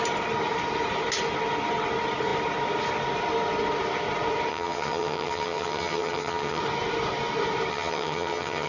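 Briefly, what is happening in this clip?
Center-pivot irrigation drive gearbox with a 50:1 reduction running on a test bench, turned by an electric motor: a steady mechanical hum with a held whine.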